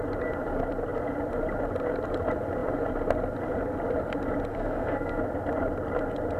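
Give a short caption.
Steady rumbling road and wind noise from a bicycle-mounted camera riding along a wet road.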